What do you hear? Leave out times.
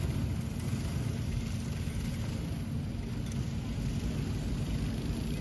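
A pack of box stock racing go-karts with Predator 212-type single-cylinder four-stroke engines running hard around a dirt oval.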